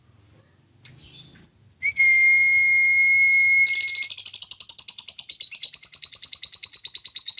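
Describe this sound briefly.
Lovebird 'ngekek'.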